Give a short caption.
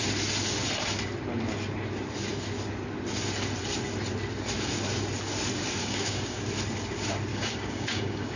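Plastic bags and cellophane wrap rustling and crinkling as sweets are bagged by hand.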